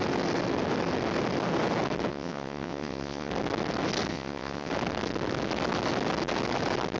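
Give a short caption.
16-foot Glastron runabout's engine throttling up.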